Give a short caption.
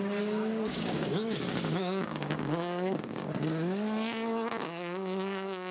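Ford Fiesta rally car's turbocharged four-cylinder revving hard and shifting through the gears as it slides on gravel.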